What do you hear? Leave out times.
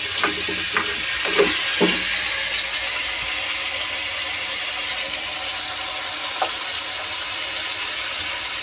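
Crabs and vegetables frying in hot oil in a pan, a steady sizzling hiss.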